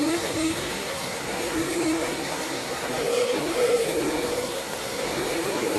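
Bissell CleanView Swivel Pet upright vacuum cleaner running steadily while being pushed over a rug: a steady motor hum over the rush of airflow.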